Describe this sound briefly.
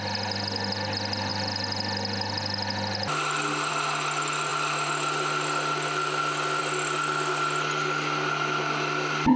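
Metal lathe running and cutting an aluminium rod with a carbide insert tool: a steady motor hum under the cutting noise.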